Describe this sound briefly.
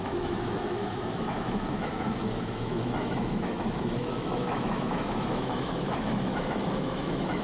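E231-series Chuo-Sobu Line local electric train pulling out along the adjacent platform track.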